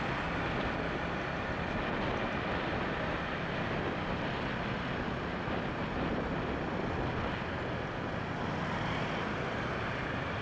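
Steady ride noise heard from the back of a moving motorbike: the bike's small engine running under road and traffic noise, with no change in pace.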